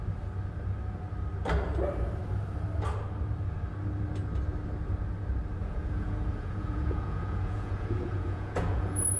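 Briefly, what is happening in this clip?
Traction elevator car travelling in its shaft.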